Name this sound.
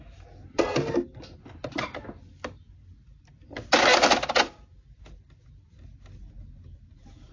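sewing machine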